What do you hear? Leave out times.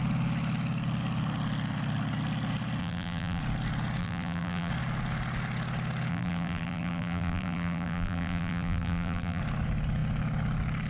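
M4 Sherman tank's engine running steadily and heavily as the tank drives across grass, with a broad rushing noise over the low engine note.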